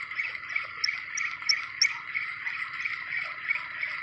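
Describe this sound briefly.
Spinning reel being cranked to retrieve a lure.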